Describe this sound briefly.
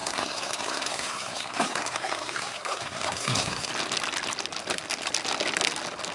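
Pond water pouring, trickling and sloshing around a clear plastic bag as a koi is worked into it under the surface, with the plastic crinkling.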